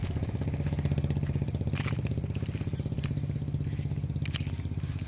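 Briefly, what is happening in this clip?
An engine running steadily with a fast, even beat, and a few brief clicks over it.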